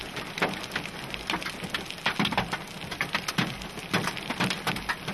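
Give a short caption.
Hailstorm.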